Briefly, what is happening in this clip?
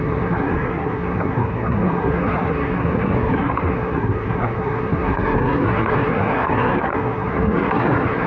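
Wind buffeting the microphone over choppy sea water.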